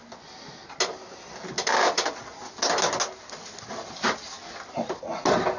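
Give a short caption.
Electric chainsaw running as it cuts into a wood block.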